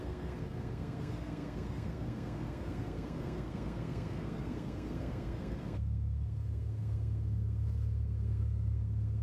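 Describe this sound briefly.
A sportfishing boat underway: its engine running beneath a loud rush of wind and water.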